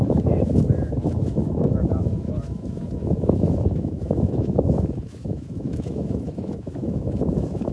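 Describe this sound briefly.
Footsteps walking across a dry, stubbly field, under a low, rising-and-falling rumble of wind on the microphone.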